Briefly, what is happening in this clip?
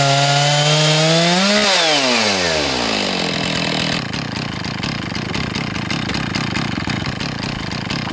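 Chainsaw on a chainsaw mill running at full throttle as it rips lengthwise through a squared timber, its pitch creeping slightly upward.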